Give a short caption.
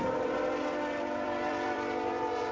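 Multi-note air horn of a CSX freight locomotive sounding the grade-crossing signal (long, long, short, long) over the low rumble of the approaching train.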